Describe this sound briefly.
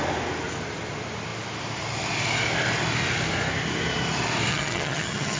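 Road traffic: motor vehicles passing.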